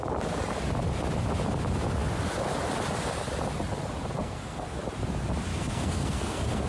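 Wind buffeting the microphone over surf breaking on the beach: a steady rushing noise with a heavy low rumble.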